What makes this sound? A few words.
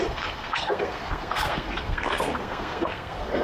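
water splashing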